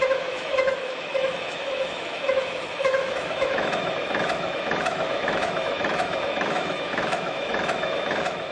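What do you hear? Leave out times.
UFM 4 universal milling machine straddle-milling a steel block with two side-and-face cutters under flood coolant.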